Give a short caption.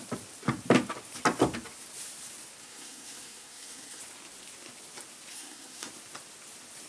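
Jacob sheep ewe foraging in straw bedding.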